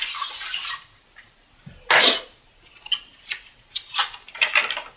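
Cloth pounce bag filled with contractor's chalk being patted over a perforated paper pattern: a string of soft, irregular taps, the loudest about two seconds in, followed by several lighter pats.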